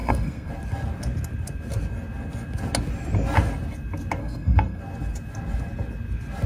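Scattered small clicks and light handling noise as wire connectors are pushed back onto the terminals of an espresso machine's vibratory pump, over a faint steady hum.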